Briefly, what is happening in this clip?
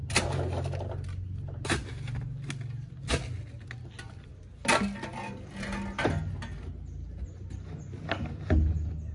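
Hand digging with a metal hoe in stony soil.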